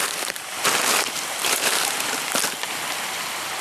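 Irregular footsteps on a dry, leaf-strewn dirt trail, several short steps in the first three seconds, over the steady rush of a mountain creek.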